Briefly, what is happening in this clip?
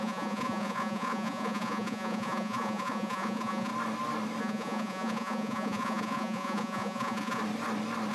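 Pampered Chef Deluxe Cooking Blender running at a steady speed through a timed heated program, its motor giving a steady hum with a higher tone above it that wavers regularly.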